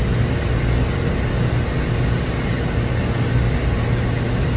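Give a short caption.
A steady, loud low mechanical rumble with a hum, of the kind an idling engine or machinery makes.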